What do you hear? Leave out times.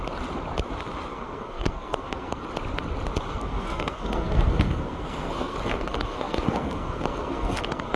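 Whitewater kayak being paddled down a river riffle: steady rushing and splashing of moving water around the hull and paddle blades.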